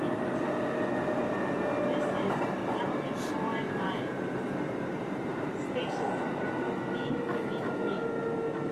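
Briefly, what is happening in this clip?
Kintetsu 8800 series electric train with field phase control running between stations: a steady motor and gear whine over rumbling wheel noise, with sharp rail-joint knocks.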